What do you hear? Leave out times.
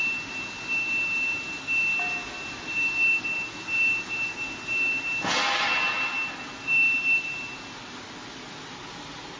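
High-frequency PVC soft-crease box welding machine running.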